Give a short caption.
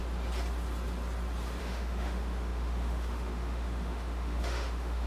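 Steady low background hum.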